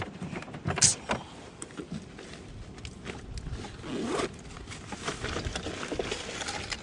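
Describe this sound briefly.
Irregular knocks, clicks and scrapes of handling on a plastic kayak deck as a freshly landed bass is held up and moved about.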